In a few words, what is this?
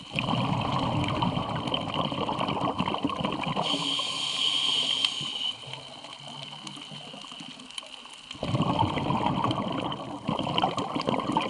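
scuba breathing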